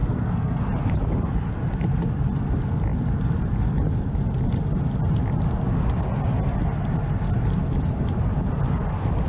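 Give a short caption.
Steady wind rush on a bicycle-mounted camera's microphone while riding, with the noise of passing cars swelling and fading several times.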